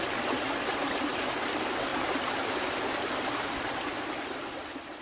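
Running water of a mountain stream over rocks, a steady even rush that fades away near the end.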